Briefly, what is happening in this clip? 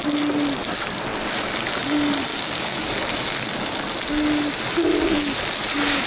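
Fish sizzling on a clay pot shard over an open wood fire: a steady hiss with fine crackles. A bird calls with short, low hooting notes, repeated irregularly.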